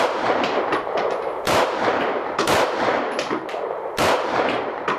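Canik sfxRIVAL 9mm pistol fired in slow single shots, four shots spaced about a second to a second and a half apart with a fifth at the very end, each followed by a short echo. Fainter clicks fall between the shots.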